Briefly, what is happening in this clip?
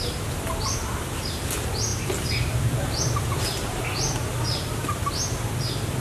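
A bird calling over and over.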